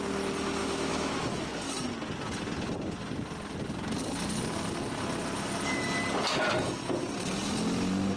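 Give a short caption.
Volvo BM 642 backhoe loader's diesel engine running under load while the front loader's hydraulics move the bucket.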